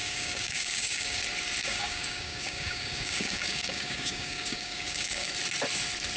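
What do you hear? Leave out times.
African elephants grazing in tall grass.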